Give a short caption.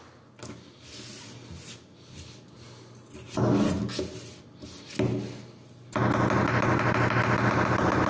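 Victorinox Chinese vegetable cleaver rapidly chopping cucumber on a wooden cutting board.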